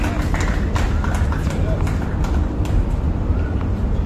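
Outdoor ambience at a tennis court: faint distant voices over a steady low rumble, with scattered short sharp clicks at irregular intervals.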